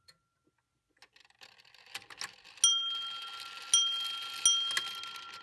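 Hand-blown glass bells of an early-1700s Black Forest clock struck by its hammers: a few light clicks, then four strikes over about two seconds, each ringing on with a clear, sustained tone.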